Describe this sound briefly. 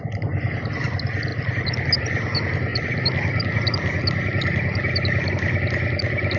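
Insects chirping in a steady chorus.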